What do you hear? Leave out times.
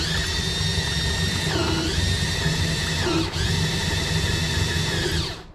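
Cordless drill boring out a stripped M8 thread hole in an aluminum hydrofoil fuselage with a helicoil-kit drill bit.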